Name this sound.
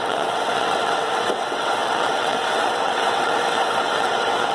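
tractor engine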